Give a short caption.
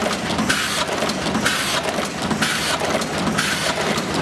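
A fully automatic double-end wire crimping machine running at production speed, with a continuous rapid clatter of sharp mechanical clacks from its crimping presses and wire-handling actuators.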